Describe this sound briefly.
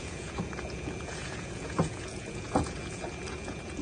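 Thick biryani rice mixture simmering in a pan, bubbling with scattered soft pops.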